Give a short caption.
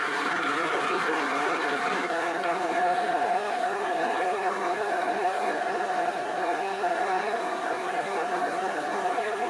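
Vertical milling machine face-milling a metal block with a rose cutter.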